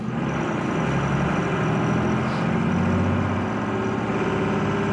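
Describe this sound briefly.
Dodge Ram's 24-valve 5.9 L Cummins inline-six turbo diesel, heard from inside the cab, pulling a roughly 12,000 lb trailer load as the truck accelerates through the gears of its manual gearbox.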